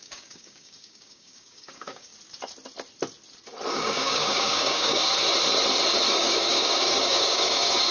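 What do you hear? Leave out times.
Countertop blender running at full speed, blending a green sauce.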